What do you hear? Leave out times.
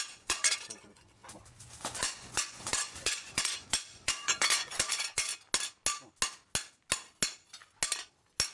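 Hand hammer striking a steel cleaver blade on a steel anvil post: sharp metallic clinks with a short ring.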